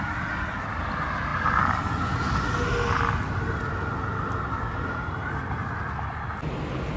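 Road traffic on a highway, with a vehicle going past about one and a half to two and a half seconds in, over a steady low rumble.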